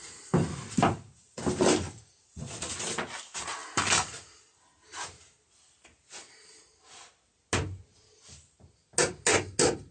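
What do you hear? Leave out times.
Scattered knocks and tool clatter.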